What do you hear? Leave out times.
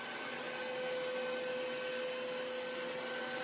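Homemade CNC router's spindle running steadily with a whine as it mills a black HDPE plastic sheet, with a shop vacuum running to suck up the chips.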